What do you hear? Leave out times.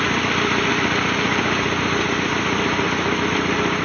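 8.5 hp diesel engine of a multi-purpose chopper/grinder machine running steadily.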